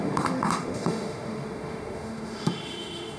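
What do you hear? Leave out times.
Bone folder smoothing a glued paper strip down onto card stock.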